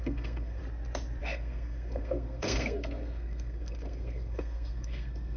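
A few light clicks and one sharper snap about two and a half seconds in, from cutters and hands working at tight plastic zip ties on a fishing pole's tackle box, over a steady low hum.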